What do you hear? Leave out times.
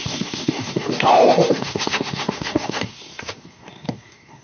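Inflated latex balloons being handled and pressed by hand, giving scattered short rubbing squeaks and taps.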